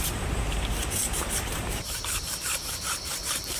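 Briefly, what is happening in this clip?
Dry wild vine strands rustling and scraping as they are handled and split by hand.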